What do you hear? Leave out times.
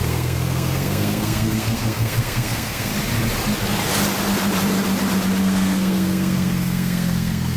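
Off-road 4x4's engine running steadily as it drives through a flooded trail.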